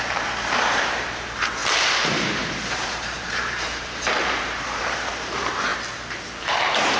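Ice hockey shooting drill in a rink: skate blades scraping the ice and pucks being shot. It comes as several abrupt noisy bursts, each about a second long, a second or two apart, over a steady background hiss.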